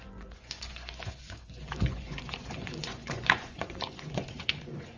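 Lard being beaten by hand in a plastic bowl: irregular squelches and slaps of the hand in the fat, with a few sharper smacks.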